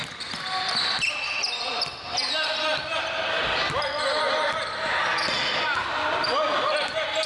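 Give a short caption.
A basketball being dribbled on a hardwood gym floor during a game, with players' and spectators' indistinct shouts and chatter throughout.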